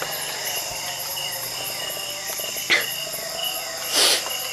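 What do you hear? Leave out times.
Night chorus of crickets and other insects, a steady high-pitched trilling.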